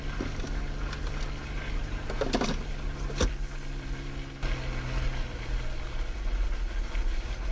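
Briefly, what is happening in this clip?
Jeep Wrangler engine running steadily while driving a dirt trail, over a low road rumble.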